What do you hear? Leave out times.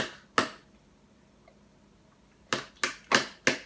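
A baby banging a plastic spoon on a plastic high-chair tray: three sharp knocks.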